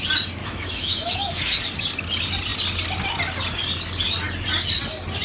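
A cage of Java sparrows chirping: many short, high chirps overlapping throughout, over a steady low hum.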